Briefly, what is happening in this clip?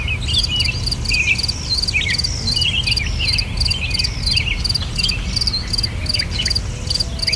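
Insects chirping in a fast, even pulse, with birds giving short, scattered chirps over it and a steady low rumble underneath.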